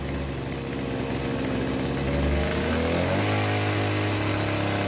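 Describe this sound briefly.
Small two-stroke engine revved up and down by a remote-controlled throttle.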